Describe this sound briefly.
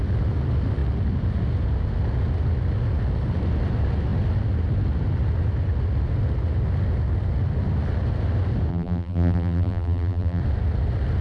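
Honda VFR800F sport-tourer's V4 running at a steady freeway cruise of around 180 km/h, buried in heavy wind rush over the microphone.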